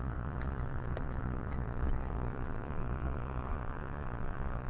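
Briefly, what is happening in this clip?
Outdoor street ambience: a steady low rumble of car traffic.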